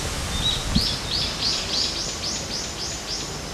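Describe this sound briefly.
Small birds chirping and calling again and again.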